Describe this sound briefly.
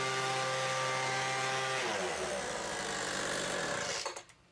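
Poulan Pro 200 MPH handheld leaf blower's two-stroke engine running, blipped up and down several times.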